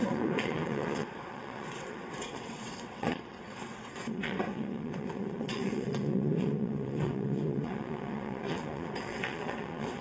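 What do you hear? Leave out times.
Soap-shoe grind plates scraping along metal stair handrails in two long grinds, with scattered knocks from landings and footsteps.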